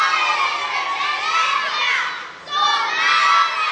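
Many children's voices shouting together in two long loud stretches, broken by a short pause about two and a half seconds in.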